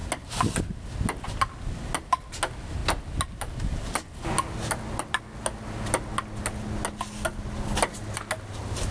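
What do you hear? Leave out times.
Table tennis rally: quick, irregular clicks of a ping pong ball striking paddles, the table and a table tennis rebound panel.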